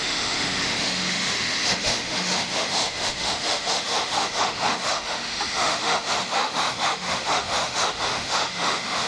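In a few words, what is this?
trowel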